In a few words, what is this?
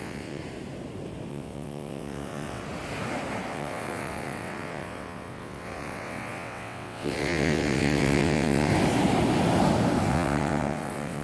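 ocean waves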